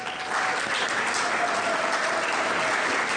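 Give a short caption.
An audience applauding.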